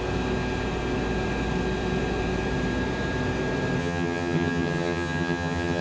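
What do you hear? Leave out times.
Heavy engine running steadily under load with a constant whine over it, typical of a rotator wrecker's engine and hydraulics working while an overturned mixer truck is winched upright.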